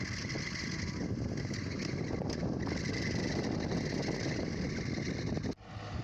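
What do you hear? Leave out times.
Tractor engine under load driving a Vogel & Noot TST 300 mulcher.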